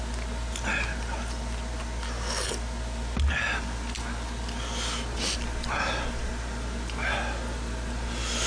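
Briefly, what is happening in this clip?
A person eating jjamppong (spicy seafood noodle soup) close to the microphone: slurping broth and noodles and chewing.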